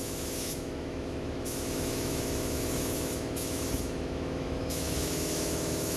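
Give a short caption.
Gravity-feed spray gun hissing steadily as it sprays the blue colour coat onto a bus panel.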